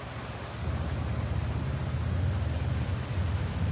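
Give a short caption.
Steady rushing noise of wind and water on a flooded city street, with a low rumble of traffic.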